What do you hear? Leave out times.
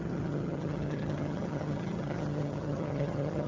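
John Deere Gator utility vehicle running steadily while driving, its engine drone under a high whine that wavers slightly with speed.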